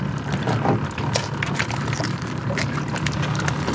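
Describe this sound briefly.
Water lapping and slapping against the hull of a small fibreglass skiff in an irregular patter of short splashes, over a steady hiss of wind on the microphone.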